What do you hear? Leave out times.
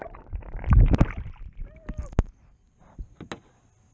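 Rumbling, knocking and rubbing of an action camera being handled and repositioned on a plastic kayak, with many sharp knocks.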